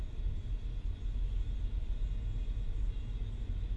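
Road noise heard from inside a moving car's cabin: a steady low rumble of tyres and engine while driving at a constant speed.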